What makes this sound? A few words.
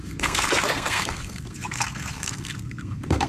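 water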